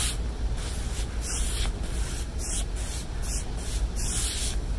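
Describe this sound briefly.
Paintbrush bristles swishing across a painted wooden tabletop, spreading a fresh coat of liquid wood finish: a quick, irregular run of faint scratchy strokes.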